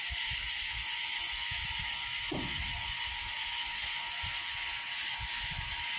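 Steady hiss of heavy rain with irregular low thumps and a constant faint high whine. About two seconds in, a brief falling chirp.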